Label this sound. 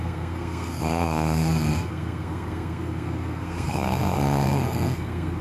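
snoring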